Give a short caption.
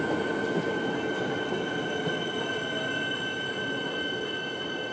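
Metro Trains X'Trapolis electric suburban train pulling into a station platform.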